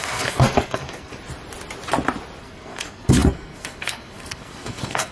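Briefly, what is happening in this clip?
Paper planners being handled on a desk.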